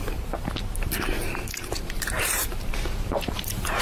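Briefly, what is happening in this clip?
A person eating durian flesh: chewing and biting mouth sounds, with short clicks and smacks at irregular intervals.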